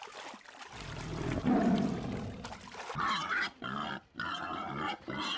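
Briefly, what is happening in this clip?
Several different animal calls one after another: the tail of a goat's bleat, a run of short high arched calls.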